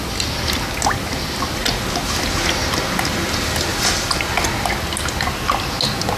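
Automatic transmission fluid pouring from a plastic quart bottle into a plastic measuring cup, a steady pour broken by small glugs and plinks.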